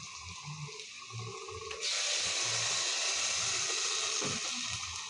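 Water poured from a jug into a pot of browned meat and spices on the stove: the pilau's cooking water going in. A loud splashing hiss starts suddenly about two seconds in and slowly eases off.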